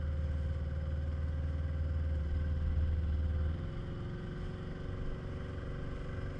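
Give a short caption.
Small inflatable speedboat's motor running under way, with wind and water noise on the microphone.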